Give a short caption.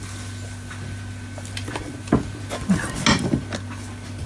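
Wooden spoon scraping brown bread dough out of a ceramic mixing bowl into a metal loaf tin, with a few sharp knocks of spoon, bowl and tin.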